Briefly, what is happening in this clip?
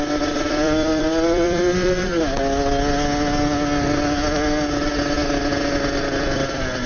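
Yamaha RX-King's two-stroke single-cylinder engine with a B2M racing exhaust, heard while riding.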